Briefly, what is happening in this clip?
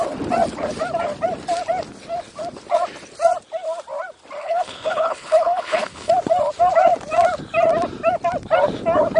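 Beagles baying in a fast, nearly unbroken string of short high yelps, the cry of hounds running a rabbit's scent trail.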